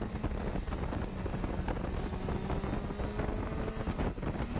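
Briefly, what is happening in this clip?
A vehicle engine running continuously over a heavy low rumble.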